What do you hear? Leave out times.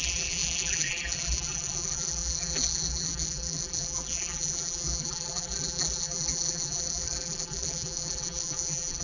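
Insect chorus in hill grassland: a steady high shrill that pulses in a slow, even rhythm, over a low rumble.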